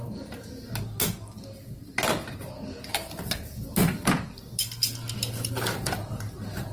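A few irregular sharp clicks and metallic clinks of hand tools (hose-clamp pliers and a hose cutter) being handled against the metal of a transmission cooler and its fittings, the loudest about four seconds in.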